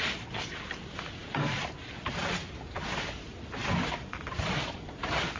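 Broom sweeping a wooden deck, a short swish with each stroke about twice a second. A single sharp knock about one and a half seconds in.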